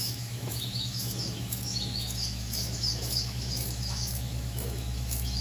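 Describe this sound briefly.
Hand-milking a cow.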